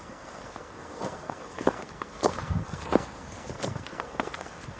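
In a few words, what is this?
footsteps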